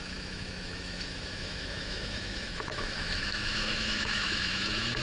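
4x4 engine running at low revs, its pitch rising a little midway. A sharp knock comes about two and a half seconds in, and a cluster of knocks and clatter near the end as the vehicle jolts over rough ground.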